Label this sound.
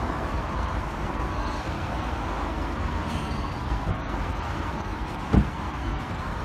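traffic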